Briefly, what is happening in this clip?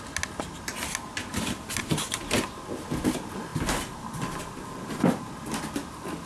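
Scattered light clicks and taps.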